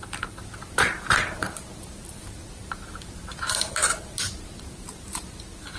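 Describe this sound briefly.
Close-up handling of a cardboard-boxed eyeshadow palette and small plastic objects. There are scattered fingernail taps and clicks, and short scratchy scrapes as eyeshadow is dug from the palette pans with a small tool.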